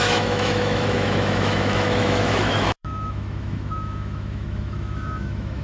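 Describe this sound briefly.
Engines of small hive-loading machines running at a steady drone.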